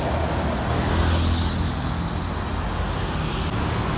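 Diesel engines of large intercity buses running as they drive past close by in road traffic: a steady low rumble, with a brief high hiss about a second in.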